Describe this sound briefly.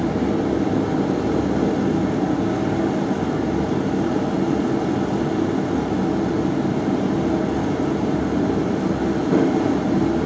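Steady city traffic noise.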